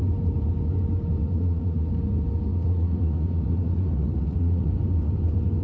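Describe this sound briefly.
Cabin noise of an Airbus A320-232 on final approach, heard at a window seat over the wing: a loud, steady rumble of its IAE V2500 engines and the airflow over the extended flaps, with a steady hum running through it.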